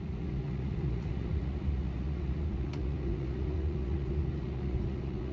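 Cabin noise of an Airbus A320-214 taxiing, heard from a window seat beside the wing: a steady low rumble from the CFM56 engines at taxi power, with a steady hum running through it.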